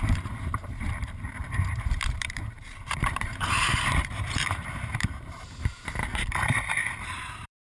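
Wind rumbling on a helmet camera's microphone, with scattered knocks and a swell of rustling about three and a half seconds in as the rider moves about beside his fallen dirt bike in tall grass; the sound cuts off to silence near the end.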